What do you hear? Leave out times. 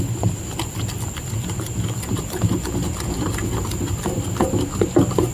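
Plastic spoon stirring glue tinted with food colouring in a plastic container: scattered, irregular soft clicks and taps of the spoon against the sides.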